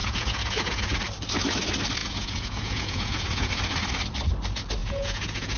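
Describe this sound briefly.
Small bristle brush scrubbing a leather sandal strap lathered with foaming sneaker cleaner, in quick rasping back-and-forth strokes with a couple of short pauses.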